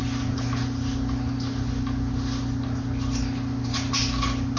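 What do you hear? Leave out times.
A few faint, light clicks of a small tool and loose hardware as the bolts holding a motorcycle's tank dash are worked out, over a steady low hum.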